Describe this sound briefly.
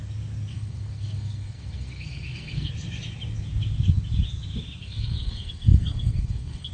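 Birds chirping on and off, with a dog making a few short sounds, over a low steady hum.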